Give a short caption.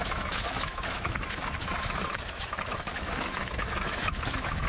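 Mountain bike descending a rocky dirt trail: tyres crunching over loose stones and the bike rattling in a dense, continuous run of knocks, over a steady low rush of noise.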